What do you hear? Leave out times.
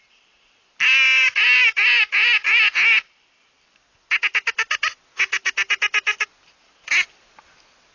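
Duck quacking.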